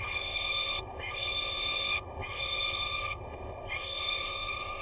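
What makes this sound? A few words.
falcon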